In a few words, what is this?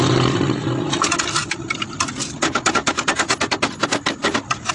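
hand tools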